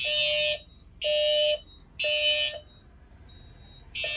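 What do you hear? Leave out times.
Simplex 4100ES fire alarm system sounding its evacuation tone in the temporal-3 pattern.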